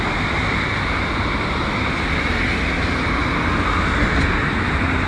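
Steady road traffic noise from cars passing on a multi-lane road.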